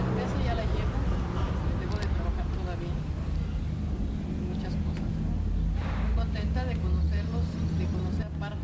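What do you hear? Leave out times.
A woman talking in Spanish, partly buried under a loud, steady low drone.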